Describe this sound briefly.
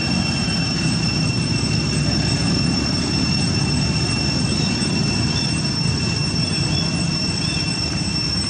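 Steady high-pitched insect drone with a higher overtone, over a dense low rumbling background.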